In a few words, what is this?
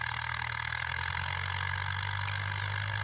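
tractor engine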